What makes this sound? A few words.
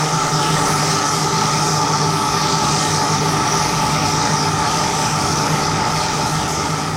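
hum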